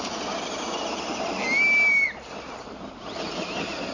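Radio-controlled Tamiya TXT-1 monster truck driving up a dirt hill, a steady noisy running sound, with one short, high, whistle-like tone lasting about half a second around two seconds in.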